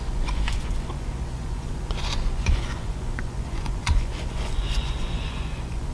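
Carving knife making short V cuts in a small basswood figure: a handful of crisp snicks and light scrapes as the blade slices through the wood, the two sharpest about two and a half and four seconds in.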